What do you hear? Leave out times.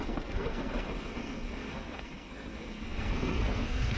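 Wind buffeting the microphone while a mountain bike runs down a dirt singletrack, with tyre noise and the bike rattling over the ground.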